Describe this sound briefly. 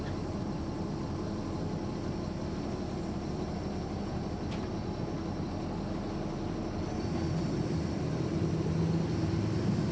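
Diesel bus engine, the Caterpillar C13 ACERT of a 2009 NABI 416.15 transit bus, running steadily.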